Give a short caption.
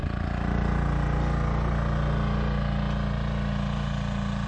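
Diesel engine of a Dzik two-wheeled walking tractor running steadily under load while it pulls a hole-making implement through wet clay.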